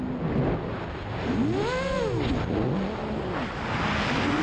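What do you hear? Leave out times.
Motors and propellers of a Martian II FPV racing quadcopter, heard from onboard.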